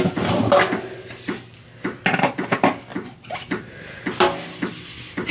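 Plastic packaging rustling and crinkling in short, irregular bursts, with a few light knocks, as a plastic popcorn bucket is handled and pulled out of its bag.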